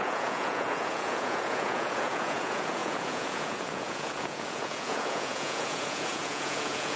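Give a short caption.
Multirotor drone's electric motors and propellers running steadily in flight, heard from the camera carried on the drone, mixed with a constant rush of air over the microphone. A faint whining tone comes and goes.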